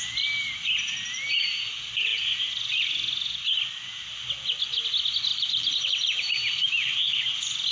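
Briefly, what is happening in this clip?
Many birds chirping and singing together, with insect trilling underneath.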